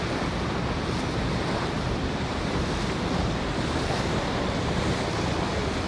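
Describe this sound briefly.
Wind rushing over the microphone and water rushing past the hull on the open deck of a passenger ferry under way, with a steady low engine hum beneath.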